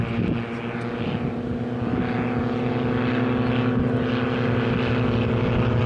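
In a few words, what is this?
propeller aircraft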